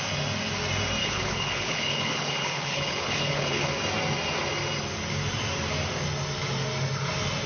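Electric drill running steadily under load, driving a cutter through a door-lock mortising jig into the wooden edge of a door, with a thin high motor whine.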